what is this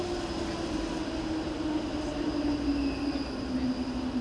Sound effects > Vehicles
A tram slowing by in Tampere, Finland. Recorded with OnePlus Nord 4.
tram, transportation, vehicle